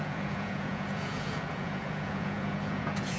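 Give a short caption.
Okuma 762S BB big-bore CNC turning center running.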